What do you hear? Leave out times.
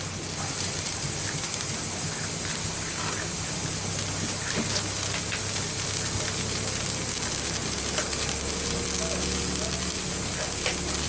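Vegetables frying in a pan over an open wood fire: a steady sizzle with scattered crackles and pops.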